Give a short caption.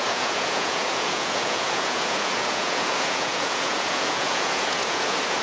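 A small creek in flood, risen from a trickle to a river, rushing fast and steady through grass and brush.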